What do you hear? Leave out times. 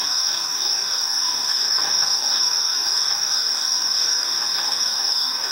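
Night insect chorus of crickets.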